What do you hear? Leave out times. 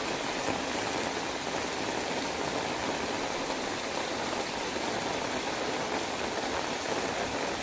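Heavy rain pouring down steadily.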